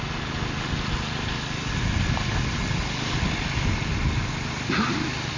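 Steady low rumble and hum of outdoor background noise, with a brief voice near the end.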